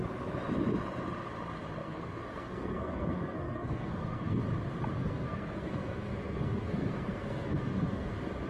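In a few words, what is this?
tractor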